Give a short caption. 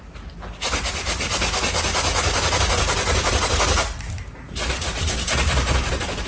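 Oil paint being scrubbed onto a stretched canvas with a brush: a scratchy rubbing in four bursts of quick back-and-forth strokes.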